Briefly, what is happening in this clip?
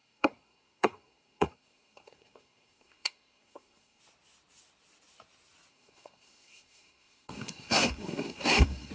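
A hand tool scraping wood: a few sharp taps.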